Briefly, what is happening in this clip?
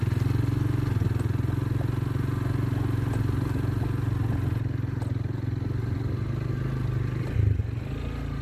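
Motorcycle engine running while being ridden along a rough dirt track.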